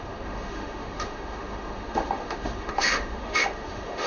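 Steel spoon stirring roasted vermicelli in sugar syrup in a metal pot, scraping against the pot in about four rasping strokes in the second half.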